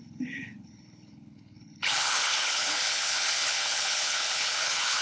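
A handheld angle grinder switched on about one and a half seconds in and running steadily at full speed with a whine, held in the hand and not cutting anything.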